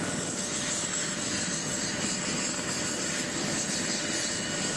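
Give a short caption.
Eurocopter EC155B helicopter's twin turboshaft engines running steadily at idle on the ground: a steady turbine whine with several high tones over a dense rush of engine and rotor noise.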